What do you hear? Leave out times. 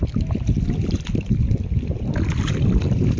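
Low wind rumble on the microphone with sea water sloshing and a few small knocks.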